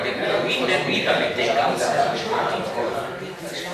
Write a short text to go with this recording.
indoor atmo in another famous hungarian cafe -steps, loud speeches and sounds from the kitchen, international city scapes and social ambiences